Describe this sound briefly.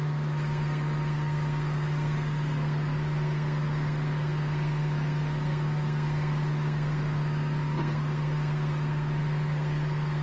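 Old belt-driven circular sawmill running at steady speed while the large circular blade saws a big poplar log into boards. A constant loud hum from the mill's power unit sits under a steady hiss of cutting.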